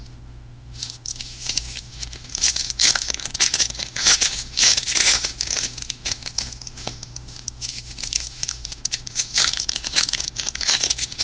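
Foil trading-card pack wrappers being torn open and crinkled by hand: a dense run of irregular rips and crackles starting about half a second in.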